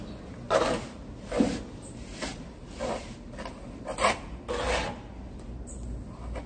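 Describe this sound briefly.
Pointed steel trowel scraping and smoothing wet cement mortar along the top of a low concrete wall in its form, in many quick strokes with irregular gaps.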